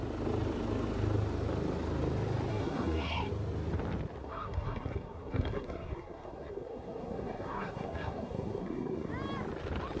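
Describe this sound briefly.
Airbus H145 air-ambulance helicopter landing, its rotor beat and twin turbine engines loud.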